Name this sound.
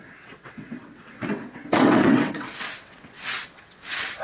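broom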